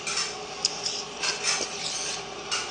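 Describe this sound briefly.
Close-up eating sounds of a long, chewy rice cake (garae-tteok) in tteokbokki sauce being bitten off and chewed.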